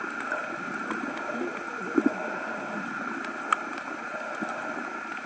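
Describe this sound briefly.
Underwater ambience picked up by a submerged camera.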